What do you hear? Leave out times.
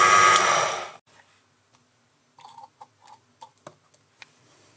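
Proxxon PD 250/e lathe running while a high-speed steel twist drill bores into 316 stainless steel, a steady whine.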